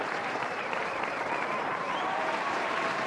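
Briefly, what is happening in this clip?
A crowd applauding steadily, with cheering voices mixed in.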